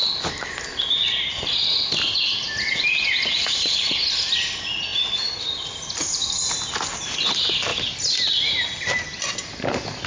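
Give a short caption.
Woodland birds singing, with many short chirps and phrases throughout.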